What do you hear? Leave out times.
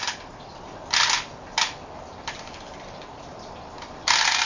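Small plastic wind-up toy's clockwork mechanism, whirring in short bursts.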